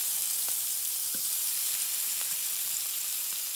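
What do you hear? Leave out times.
Marinated rohu fish steaks sizzling as they shallow-fry in hot oil in a nonstick pan, with scattered spits and pops.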